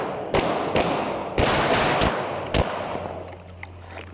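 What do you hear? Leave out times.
Volleys of loud gunshots and bangs, rapid and sharp, each with a ringing tail.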